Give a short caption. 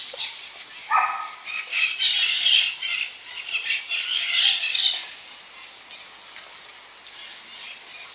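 Birds chirping and calling in a dense chatter that comes and goes, with several short calls falling in pitch.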